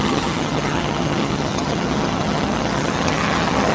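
Steady city street traffic noise: car and engine sound mixed together, with no single event standing out.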